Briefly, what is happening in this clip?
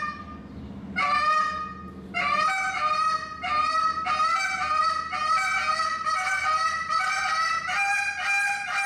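Hand-blown goose call worked in a fast competition routine.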